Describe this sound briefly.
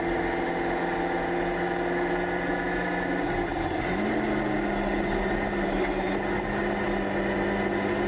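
Locost Lotus Seven–replica race car engine heard from the open cockpit under hard acceleration.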